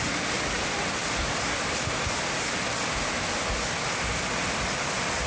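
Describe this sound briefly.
O gauge model trains, among them a Lionel 2-4-0 steam locomotive, running on three-rail track: a steady whir and rumble of wheels and motors, with scattered clicks as the wheels cross rail joints.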